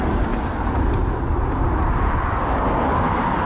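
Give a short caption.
Wind rumbling on the microphone during a road bike ride.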